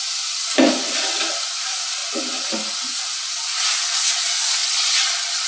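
Chopped onion and garlic sizzling in olive oil in a saucepan, a steady hiss, with a sharp knock about half a second in. In the second half a spatula stirs through them, adding short scraping swishes.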